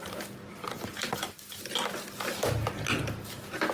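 Handling noise from power cables, a power adapter and a plastic bag being moved by hand: a few scattered light clicks and rustles.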